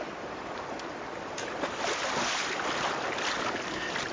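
River water rushing and splashing close to the microphone. It grows louder about one and a half seconds in, with splashing from wading in the shallows.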